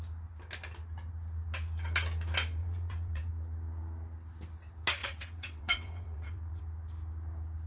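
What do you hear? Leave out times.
Metal clinks and clanks of a socket and long lug wrench on a car wheel's lug nuts, irregular, with a few sharper knocks standing out, over a steady low hum.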